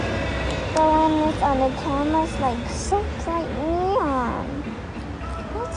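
A child's high voice in short sliding utterances with no clear words, its pitch swooping up and down, with a quick high upward sweep about three and a half seconds in, over a steady low hum.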